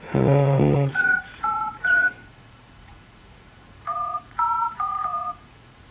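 MyTouch 3G Slide's touchscreen dial pad playing DTMF key tones as a phone number is keyed in: a quick run of three short two-note beeps about a second in, then four more near the end. A low buzz comes just before the first beeps.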